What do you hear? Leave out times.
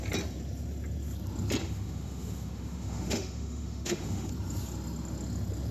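Diesel engine of a backhoe running steadily at work, with sharp knocks at irregular intervals.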